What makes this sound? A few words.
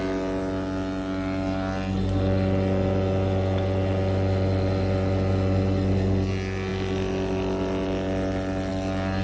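spindle moulder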